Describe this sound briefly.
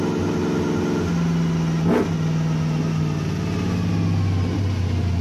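Cammed 6.0-litre LS V8 in a 1994 GMC Sierra pickup running on a chassis dyno.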